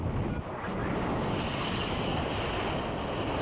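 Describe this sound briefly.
Wind buffeting the microphone of a paraglider pilot's camera in flight, a loud steady rush that swells and eases in gusts.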